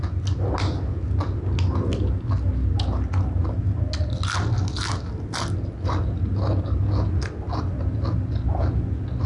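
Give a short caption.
Close-miked chewing and crunching of mouthfuls of papaya salad and raw lettuce leaf.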